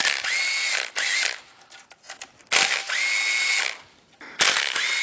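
Power driver run in three short bursts of about a second each, a steady motor whine with a rattle, backing out bolts in an engine's cam and timing-chain area.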